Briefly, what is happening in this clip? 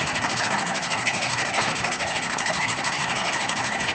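Hand hacksaw cutting through a square steel tube: a steady rasping of the blade on the metal, with a few sharp clicks.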